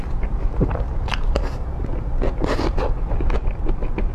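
Close-miked mouth sounds of eating cream cake: a run of small wet clicks and lip smacks from chewing, with a few louder smacks.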